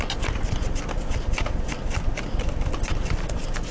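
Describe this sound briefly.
A deck of tarot cards being shuffled by hand: a quick, irregular patter of clicks and slaps as the cards strike one another and the pile.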